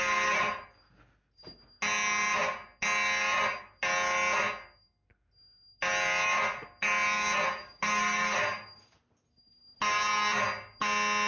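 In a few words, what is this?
fire alarm horn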